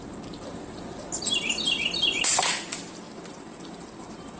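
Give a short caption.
A single shot from a Hatsan Jet 2 pre-charged pneumatic air rifle.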